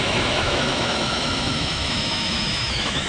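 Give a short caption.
Milwaukee M18 Fuel cordless drill spinning an 8-inch Strikemaster Lazer auger bit down through lake ice. A steady high motor whine slowly sinks in pitch under load, over the grinding hiss of the blades cutting ice.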